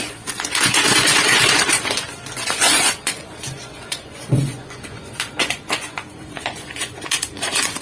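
Small paper sachets of baking powder crinkling as they are handled, torn open and shaken out into a mixing bowl, in irregular rustling bursts with small sharp clicks.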